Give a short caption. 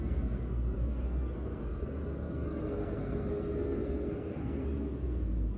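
Road traffic passing close by.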